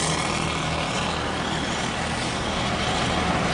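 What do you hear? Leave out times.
Heavy diesel trucks passing along a road, their engine drone and tyre noise continuous and shifting in pitch.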